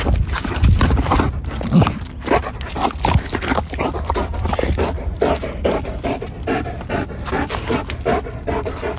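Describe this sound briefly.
German Shepherd panting while tugging on a rope ball toy, with many small knocks and scuffs from the tug throughout.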